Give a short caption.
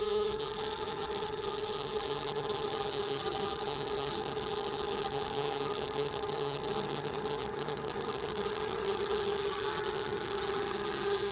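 ZMR250 quadcopter's four motors and propellers whining steadily, heard close up from the onboard camera, the pitch wavering slightly as the throttle changes in flight.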